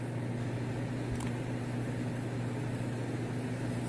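A steady low hum, like a running appliance or fan, with two short clicks of a spoon against a bowl, about one and a half seconds in and near the end.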